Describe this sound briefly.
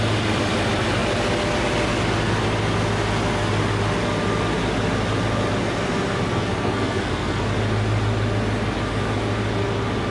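Trenitalia Minuetto diesel multiple unit standing with its diesel engines idling: a steady low hum with a few faint steady tones above it.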